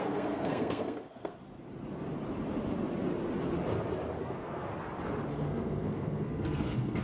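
Die-cast Hot Wheels monster trucks rolling three-wide down orange plastic track, a steady rumble of plastic wheels running over the track, with a few sharp clicks and knocks about half a second in and again near the end.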